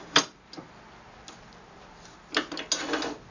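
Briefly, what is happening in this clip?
Sharp metal knocks and clunks of lathe parts being handled and set in place as the tailstock's live center is brought up to the pin mandrel.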